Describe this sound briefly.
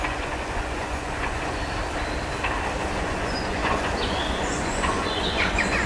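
Small birds chirping and singing, over a low steady rumble from a steam train approaching in the distance.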